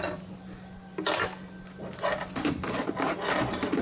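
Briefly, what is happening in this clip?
Metal tools and parts clinking and clattering against each other in a run of irregular knocks and clinks, some of them ringing briefly.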